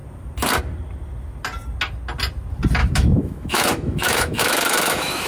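Milwaukee M18 1/2-inch cordless impact wrench firing in short trigger blips, then hammering in a longer run about four seconds in, breaking loose a semi truck's torsion bar mounting bolt.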